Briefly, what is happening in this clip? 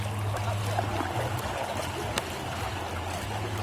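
Water lapping and trickling around a kayak drifting on a slow river, with a few faint light splashes and a steady low hum underneath.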